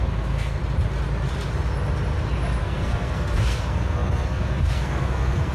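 Inside a 2000 Neoplan AN440A transit bus under way: a steady low drone of engine and road noise, with a few light rattles from the body.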